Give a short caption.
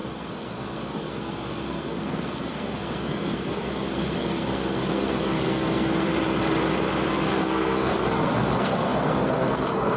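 Miniature railway train passing close by: a steady hum as it draws near, growing into the running noise of the passenger coaches with their wheels clicking over the rail joints.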